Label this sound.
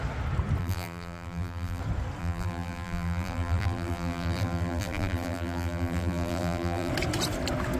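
wind and water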